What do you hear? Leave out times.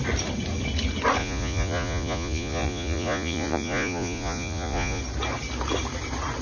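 Dogs playing in and around a shallow creek: scattered short knocks and steps as they run and scramble on the trail and stones, with insects chirring steadily behind.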